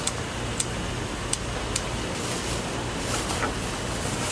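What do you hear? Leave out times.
Snack-stall kitchen noise: a steady hiss and low hum, with scattered sharp clicks and taps of serving utensils.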